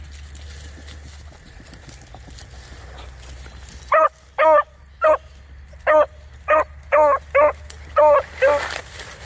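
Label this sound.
dog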